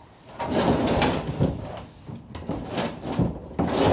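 A large curved panel being shifted and dragged against stored items, scraping and rubbing in three bursts of noise.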